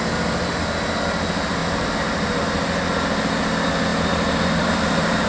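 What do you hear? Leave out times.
Diesel multiple-unit trains running through a station: the steady drone of their diesel engines under the noise of the wheels on the rails.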